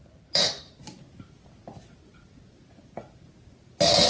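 Spoon and spatula scraping whipped topping from a glass measuring cup into a stainless steel mixing bowl: a sharp scrape about half a second in, a few light ticks, then a loud, noisy scrape lasting about a second near the end.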